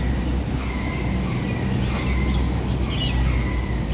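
Steady low outdoor rumble with a few faint, short high-pitched chirps from small animals or birds.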